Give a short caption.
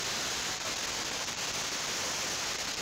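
Boeing 757 turbofan engine running on the ground for a leak check of its chip detector: a loud, steady roar that overloads the phone's microphone.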